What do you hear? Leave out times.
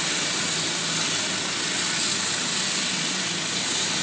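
Air-ambulance helicopter running on its landing pad, making a steady, loud turbine and rotor noise that neither rises nor falls.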